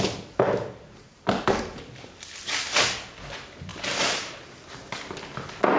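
Several sudden knocks and thuds from a metal-framed chair being handled and searched on a stage floor, with stretches of rustling in between.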